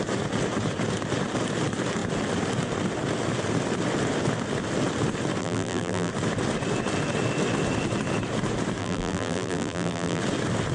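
Crowd applauding, a dense steady clapping of many hands.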